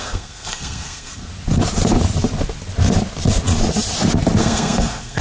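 Soft, irregular handling knocks and rustles, starting about one and a half seconds in, with a sharper click near the end.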